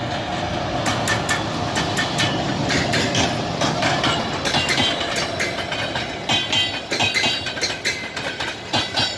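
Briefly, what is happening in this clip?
A ChS4 electric locomotive and its passenger coaches pass close by.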